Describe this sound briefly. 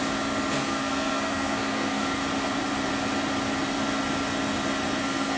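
Heckler & Koch BA 40 vertical machining center running: a steady mechanical hum with several constant whining tones that do not change in pitch.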